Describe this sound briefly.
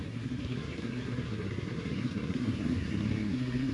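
Dual-sport motorcycle engine running steadily.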